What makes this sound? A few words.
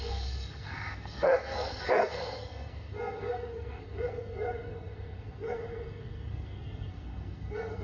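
dog, crow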